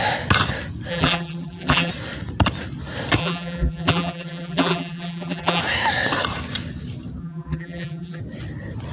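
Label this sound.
mattock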